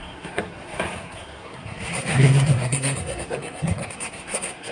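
Felt-tip marker rubbing and scratching on paper as a card border is coloured in, with a few light ticks and a brief louder scuff about halfway through.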